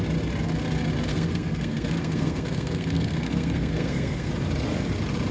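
Classic racing motorcycle engines running steadily on the start line, a loud continuous engine note.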